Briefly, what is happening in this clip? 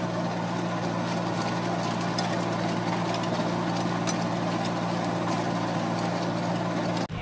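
Engine of a heavy farm machine running steadily at an even speed.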